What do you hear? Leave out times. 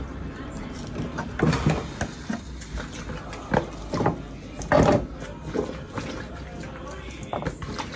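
Vegetables being dropped and placed by hand from a bowl into a foil roasting tray: irregular light knocks and rustles, with a few louder knocks.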